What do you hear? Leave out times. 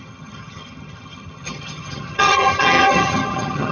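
Diesel locomotive horn sounding on an approaching heavily loaded coal train.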